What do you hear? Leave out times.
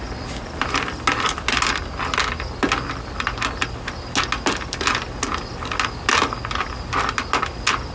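Babylon snail shells clattering against a nonstick wok and each other as a spatula stirs them.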